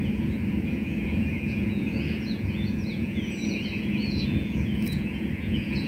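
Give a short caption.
Birds chirping in scattered short calls over a steady low background hum, in a dawn chorus.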